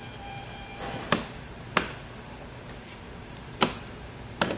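Four sharp snaps from the large diffuser sheet of an LED TV's backlight as it is flexed and lifted off the panel stack.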